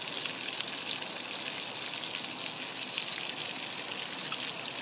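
Catfish frying in oil in a small pan: a faint, steady sizzle with light crackles.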